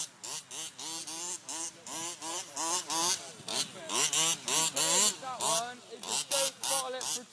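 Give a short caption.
Small two-stroke petrol engine of a large-scale RC buggy, revved up and down over and over as it is driven.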